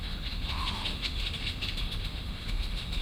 Daan Forest Park, Taipei city - Bird calls
in the Park, Bird calls
Da’an District, Taipei City, Taiwan